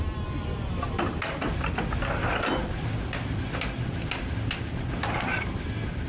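Nuobell adjustable dumbbell clicking and knocking as it is handled in its cradle and lifted out: a string of sharp, irregular clicks, the loudest about two and a half seconds in.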